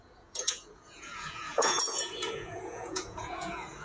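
Steel hand tools clinking and clanking against each other: a few light clicks, then one loud ringing clank of a wrench among sockets about two seconds in, then more light clicks.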